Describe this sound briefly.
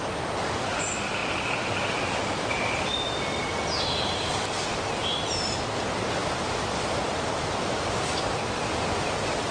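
Rushing water ambience of surf and waves.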